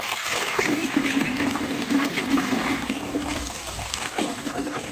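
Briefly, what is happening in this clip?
Water pouring from a spout and splashing over fish pieces being rinsed by hand in a metal basin.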